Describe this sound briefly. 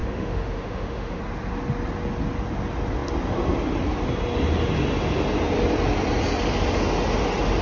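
A train moving past at a station platform.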